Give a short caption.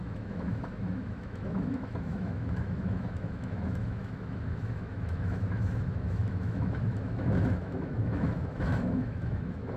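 BART train running at speed, heard from the cab: a steady rumble of wheels on rail.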